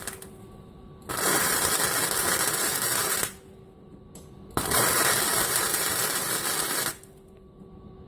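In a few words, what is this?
welder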